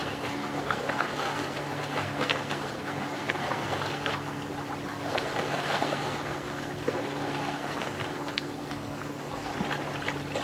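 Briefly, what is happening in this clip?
Small lake waves lapping at the water's edge.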